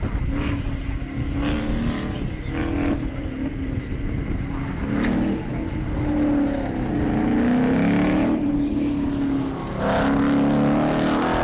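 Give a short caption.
A 2001 Ford Mustang GT's V8 engine running, heard from inside the car.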